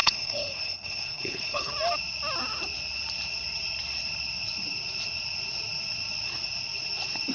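Steady high insect drone of two held tones, with a few short squeaky calls from young macaques near the start and again around one and a half seconds in. A single sharp click comes just after the start.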